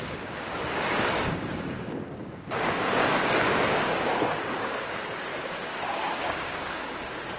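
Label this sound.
wind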